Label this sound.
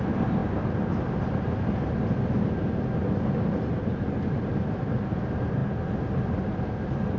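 car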